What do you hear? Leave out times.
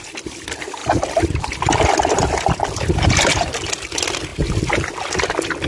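Water trickling and splashing as a mesh net bag crammed with live sea catfish is lifted and handled, with scattered short wet clicks and slaps from the fish and the net.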